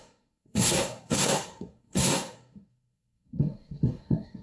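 Milwaukee cordless driver giving three short trigger bursts to seat a 2.5-inch cabinet screw into a wall stud. A few lighter knocks follow near the end.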